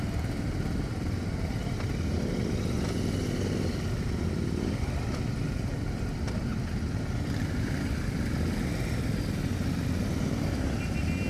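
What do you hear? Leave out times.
A packed crowd of Royal Enfield motorcycles idling and rolling slowly together, a dense, steady engine rumble with no single bike standing out.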